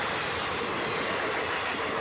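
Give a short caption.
A passenger train of ICF coaches, hauled by a WAP4 electric locomotive, passing close by at speed.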